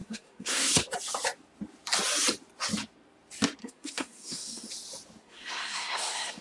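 Cardboard box being opened by hand: flaps scraping and rubbing against each other in about four short bursts, with light knocks and taps in between.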